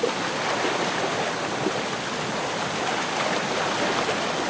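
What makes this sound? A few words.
waves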